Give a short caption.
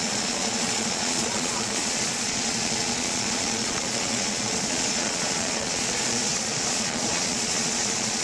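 A 1000 W laser die cutting machine running while it cuts a plywood die board: a steady machine hum with a constant hiss.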